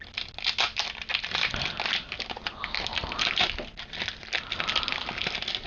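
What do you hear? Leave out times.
Foil wrapper of a Pokémon card booster pack crinkling and tearing as it is handled and opened.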